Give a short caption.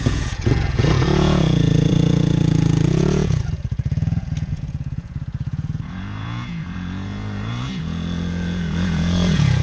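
Single-cylinder four-stroke pit bike engine being ridden, revving up and dropping back several times as the rider works the throttle through the grass.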